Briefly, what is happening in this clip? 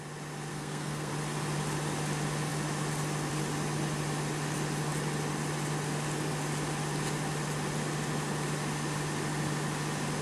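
CC 201 diesel-electric locomotive running with a steady low drone as it draws a passenger train along the platform, the coaches rolling past.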